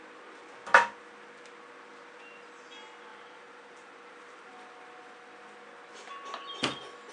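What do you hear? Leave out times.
Objects being handled on a worktable.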